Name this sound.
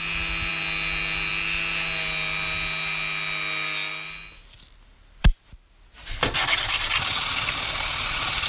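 rotary tool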